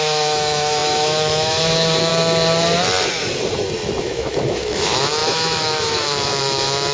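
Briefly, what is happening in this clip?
Petrol chainsaw cutting through a log.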